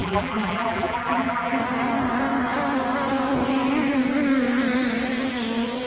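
Racing boat's engine running hard as the boat speeds along the water, a steady engine note whose pitch wavers slightly.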